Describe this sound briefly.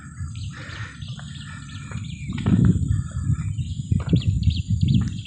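Birds calling and chirping, with a steady high insect drone behind them.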